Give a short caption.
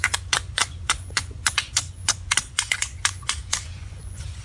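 Small snail shells being cracked and crushed between the fingers.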